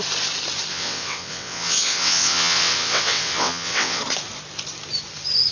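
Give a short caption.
Twigs and leaves crackling and rustling, with a few sharp snaps, as a young monkey clambers up a tree trunk through thin branches.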